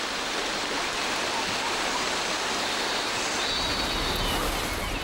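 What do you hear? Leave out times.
Steady hiss of heavy monsoon rain.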